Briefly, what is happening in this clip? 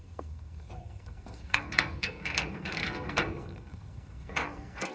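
Small metallic clicks and scrapes as the clean-out cover plate is fitted back onto a fuel transfer pump and fastened.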